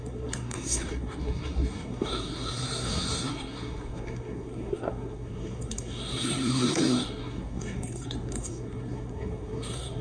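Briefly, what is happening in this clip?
Close-up chewing of a mouthful of food over a steady low hum.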